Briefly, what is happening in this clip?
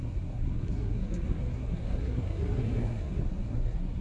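VW Gol CHT 1.6 four-cylinder engine on a Weber carburetor, heard from inside the cabin while driving under heavy throttle.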